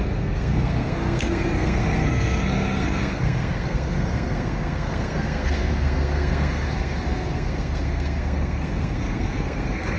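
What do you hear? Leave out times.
Steady low rumble of road traffic.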